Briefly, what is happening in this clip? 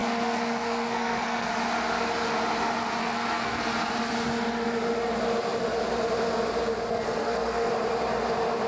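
Steady drone of a sportfishing boat's engine running at sea, with wind and water noise on the microphone.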